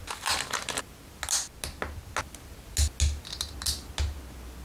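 Small plastic and resin parts of a 1/60 Perfect Grade Gundam Exia model kit being handled and pressed together: about a dozen irregular sharp clicks and snaps, a few with short scraping rubs.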